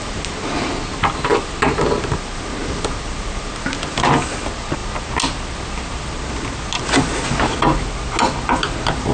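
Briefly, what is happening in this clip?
Light clicks and taps of brass saw screws being fitted through a wooden saw handle and steel blade and turned with a small screwdriver, with handling of the handle and blade on a cloth.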